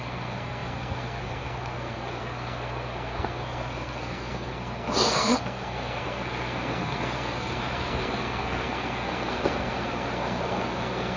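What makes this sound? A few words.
truck engine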